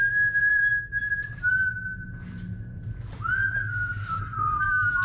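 A person whistling a slow tune of long held notes that step and slide downward, inside a concrete drainage culvert.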